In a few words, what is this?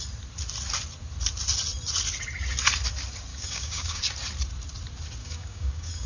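leaf rustling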